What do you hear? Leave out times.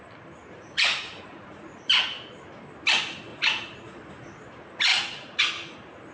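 Plastic snack packet crackling in seven sharp bursts, some in quick pairs, as an Indian ringneck parakeet grabs and shakes it in its beak.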